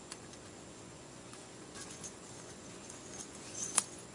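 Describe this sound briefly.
Shovel lifting a clay pot of gold chains and coins out of forest soil: faint scrapes and light clinks.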